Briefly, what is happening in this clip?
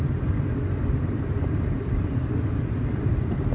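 Steady low road-and-engine rumble heard from inside a moving car, with a couple of soft knocks.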